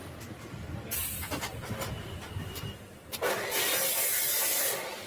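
TIG welding torch: a sharp click about three seconds in, then shielding gas hissing out for about a second and a half, with a shorter hiss a little over half a second in.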